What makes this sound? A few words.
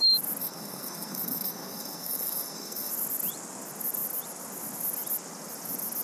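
bird song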